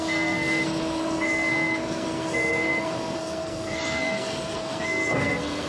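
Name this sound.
forklift beeper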